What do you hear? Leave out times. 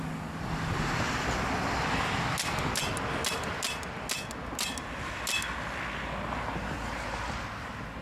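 Paintball marker firing shot after shot in irregular clusters, about seventeen sharp pops in all, over a steady hiss. It is being fired repeatedly in an attempt to make it freeze up.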